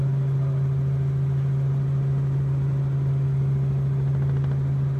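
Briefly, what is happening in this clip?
Robinson R44 helicopter heard from inside the cabin.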